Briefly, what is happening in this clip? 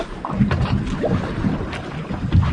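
Wind rumbling on the microphone aboard a small boat at sea, with a few light knocks and clicks.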